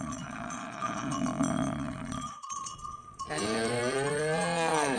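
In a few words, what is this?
cow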